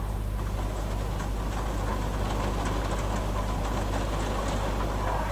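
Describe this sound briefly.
Steady low electrical hum and hiss from a webcam's microphone, with faint scattered ticks; no thunder clap stands out.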